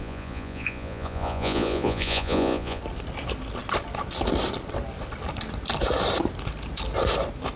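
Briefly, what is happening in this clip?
Close-miked eating sounds from a meal of rice noodle soup and fried spring rolls: steady chewing, broken by several louder, sharper mouth noises spaced through.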